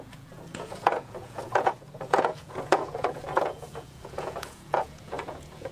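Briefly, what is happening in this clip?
Hollow bamboo poles knocking and clattering against each other as they are laid and shifted by hand on a bamboo raft frame, in irregular knocks, sometimes several in quick succession.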